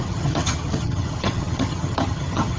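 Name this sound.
taps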